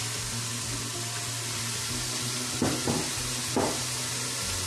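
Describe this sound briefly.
Diced onion and chicken strips sizzling in the hot bowl of a Moulinex Cookeo multicooker on its browning setting.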